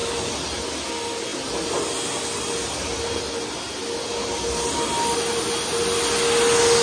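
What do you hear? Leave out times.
Upright vacuum cleaner running on thick carpet: a steady motor whine over the suction noise, which swells and eases as the cleaner is pushed back and forth.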